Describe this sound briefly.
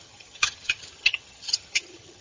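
Whittling knife slicing into a butternut wood blank in short, irregular cuts.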